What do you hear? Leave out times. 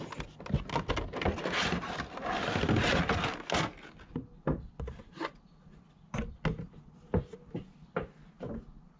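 Cardboard Funko Pop box and its clear plastic tray being handled and opened: scattered taps, knocks and scrapes.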